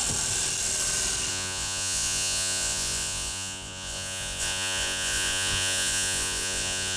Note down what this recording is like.
Auf der anderen Seite der Straße schneidet ein Arbeiter einen Pflasterstein. On the other side of the road, a worker cutting a paving stone.